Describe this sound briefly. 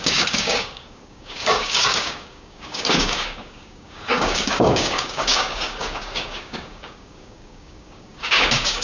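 Excited dog running about on a bare concrete floor: a string of short, irregular scuffs and pants, with a brief whimper now and then.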